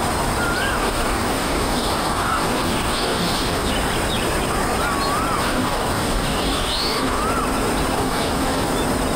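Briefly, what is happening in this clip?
Birds calling.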